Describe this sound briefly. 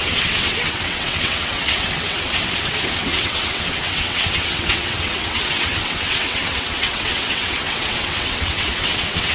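Steady rain falling, an even hiss of drops.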